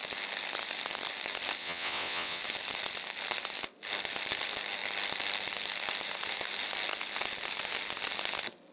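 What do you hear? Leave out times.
Stick (MMA) arc welding with a 2.4 mm 6013 rod, laying a build-up pad.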